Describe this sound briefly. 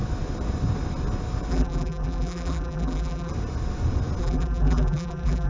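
Wind rumbling on the microphone and road noise from an electric-converted 1975 Kawasaki KZ400 cruising at a steady speed, with a thin steady whine underneath. There is no engine note, since the bike runs on an electric motor.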